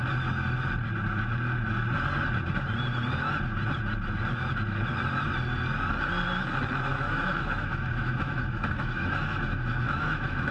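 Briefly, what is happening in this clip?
Rally car engine running hard under load on a loose dirt stage, revving up and down, heard from inside the stripped cockpit along with steady road noise.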